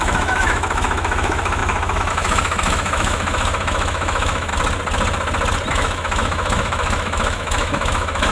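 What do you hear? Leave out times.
Sonalika DI-35 RX Sikander tractor's three-cylinder diesel engine running with an even pulsing beat as the tractor works over loose dirt.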